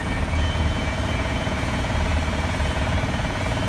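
Steady low mechanical hum of running machinery, with a faint steady tone above it and no distinct clicks or knocks.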